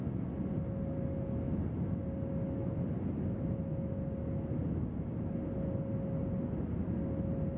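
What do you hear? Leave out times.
Steady cabin noise of an Airbus A320 in flight: the drone of the jet engines and rushing airflow heard from a window seat.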